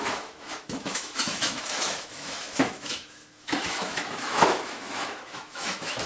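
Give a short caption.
Cardboard packaging being pulled apart and handled: irregular scraping and rustling of cardboard inserts with sharp knocks and thumps as the pieces are lifted off and set down.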